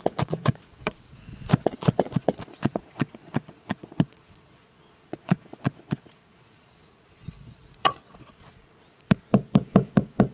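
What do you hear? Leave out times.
Cleaver chopping herbs, onion and minced chicken on a wooden cutting board.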